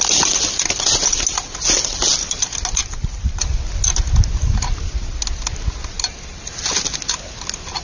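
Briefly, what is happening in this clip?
Irregular light metallic clicks and clinks of a spanner working the bolts on the top coupling of a borewell submersible pump.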